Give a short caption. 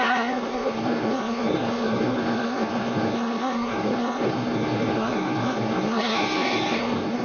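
A Fanuc R2000 robot and HAAS CNC lathe in a machine-tending cell run with a steady machine hum carrying several held tones.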